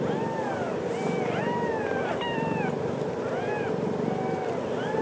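Two-week-old kittens mewing: a string of faint, thin, high cries, each rising and falling, repeated every fraction of a second.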